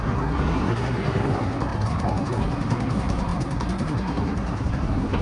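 City street ambience: a steady rumble of traffic, with indistinct voices of passers-by talking.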